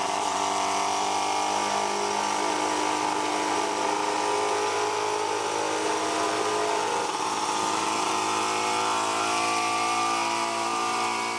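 Scott water-cooled two-stroke twin motorcycle engine running at a steady speed while the bike is ridden, its pitch holding nearly even.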